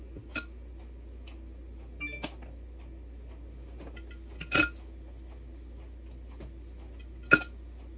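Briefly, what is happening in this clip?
Metal tongs clinking against a large glass jar as sliced vegetables are lifted in, in irregular sharp clinks with a brief glassy ring, some coming in quick clusters.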